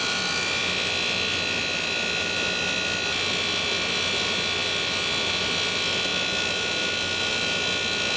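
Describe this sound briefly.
A 1988 Carrier International Series 27,500 BTU through-wall air conditioner running in cooling mode, its Toshiba rotary compressor working: a steady rush of fan air with a constant hum and whine beneath.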